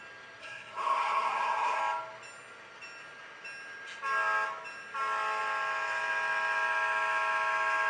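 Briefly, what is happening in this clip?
Sound-decoder diesel air horn of HO scale Southern Pacific GP9 models, a multi-note chord blown in the grade-crossing pattern: long, long, short.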